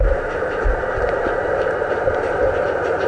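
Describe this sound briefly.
Steady drone of a boat engine heard underwater.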